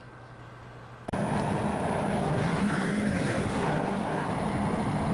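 A propane torch running with a steady, loud hiss that starts abruptly a little under one and a half seconds in, used to relight the wood gas at the gasifier's outlet. Before it there is only faint background.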